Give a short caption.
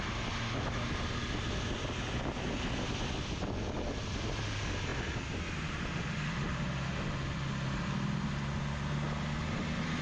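BMW S1000XR's inline-four engine running while riding, its note rising and falling with the throttle, under steady wind noise buffeting the microphone.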